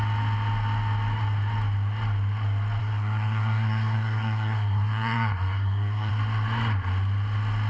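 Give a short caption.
Briggs & Stratton racing engine of a short course off-road kart, heard from on board, running hard at a steady pitch.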